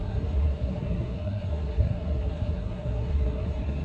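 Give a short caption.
Steady cabin noise inside an Embraer E175 regional jet with its two GE CF34-8E turbofans running: a loud, even low rumble with a steady hum over it.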